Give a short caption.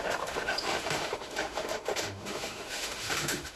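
Hand-cranked Cuttlebug die-cutting and embossing machine being turned, its rollers drawing a cutting-plate and die sandwich through with a dense, irregular run of clicks and crackles as a flower shape is cut from sanding cloth.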